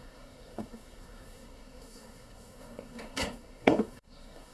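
Kitchenware knocking against a bowl as a blended banana mixture is poured onto flour for pancake batter: one light knock about a second in, then two louder knocks near the end.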